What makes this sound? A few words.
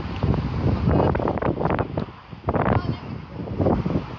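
wind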